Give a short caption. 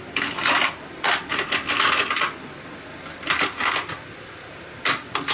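Hand screwdriver driving screws through a steel air-conditioner mounting plate into wall anchors: irregular bursts of sharp metallic clicks and scrapes, with short pauses between.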